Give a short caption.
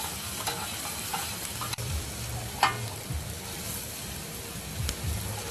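Fried rice sizzling on a hot round black griddle pan while metal spatulas stir, chop and scrape it, with many sharp clicks as the spatula edges strike the pan.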